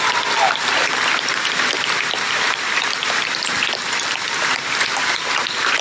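Large audience applauding, a dense steady patter of clapping. A short tone slides downward and fades out in the first second.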